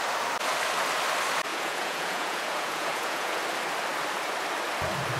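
Steady, even rush of a shallow stream flowing over the stony canyon floor. A low rumble joins near the end.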